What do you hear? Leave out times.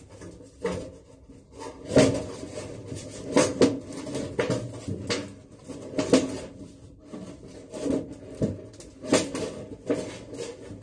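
Corrugated zinc roofing sheet being torn apart by hand along a snipped mark, the metal crackling and clanking in many irregular sharp strokes as it rips and flexes.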